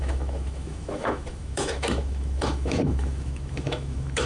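A handful of light, scattered metallic clicks and taps as a bearing bolt is fitted and tightened with a hex key on an aluminium angle.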